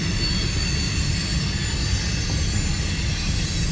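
CSX mixed freight train rolling steadily past: the freight cars' wheels run on the rail, with a thin high-pitched wheel squeal above the rumble.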